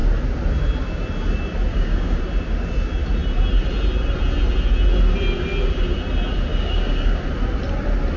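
Steady low rumble of busy outdoor city ambience, with faint high-pitched tones through the middle.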